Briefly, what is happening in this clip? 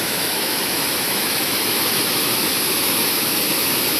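Waterfall rushing steadily: an even hiss of falling water that does not change.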